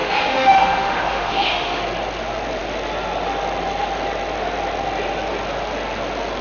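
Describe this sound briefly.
Indoor arena crowd murmur with spectators' voices.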